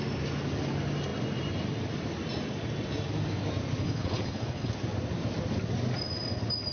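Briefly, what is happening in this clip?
Street traffic: vehicle engines running amid continuous road noise.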